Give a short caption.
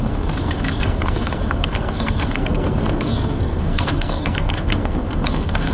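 Computer keyboard typing in irregular runs of keystrokes, over birds chirping and a steady low background rumble.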